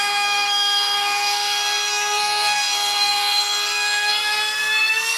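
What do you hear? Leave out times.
Handheld trim router running and cutting plywood, a steady high motor whine.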